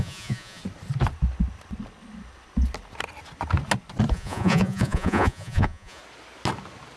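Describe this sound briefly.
Handling noises: a run of sharp clicks, knocks and rustling.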